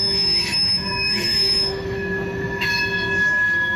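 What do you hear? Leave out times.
Freight train of tank cars rolling past, its steel wheels squealing.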